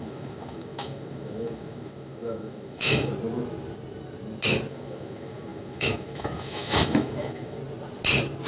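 Kitchen scissors snipping, the blades closing with four sharp clicks a second or two apart and a few softer ones between.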